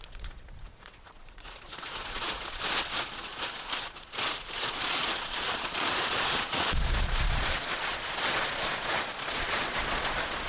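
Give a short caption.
Plastic trash bags crinkling and rustling as they are handled.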